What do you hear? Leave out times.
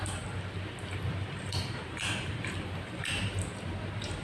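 A person eating roast chicken and rice by hand, with chewing and wet mouth smacks and scattered small clicks.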